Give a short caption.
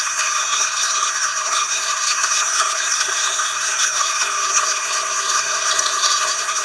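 Steady rain, an even hiss with no thunder.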